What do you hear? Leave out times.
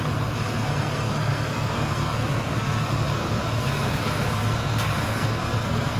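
Case IH Farmall 95C tractor's diesel engine running steadily while the tractor works the front-loader manure grapple.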